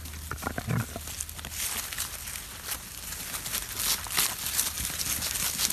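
A Labrador puppy gives a short growl about half a second in while tugging on a cotton work glove, followed by the light crackling and rustling of dry grass and fallen leaves under the puppies' paws.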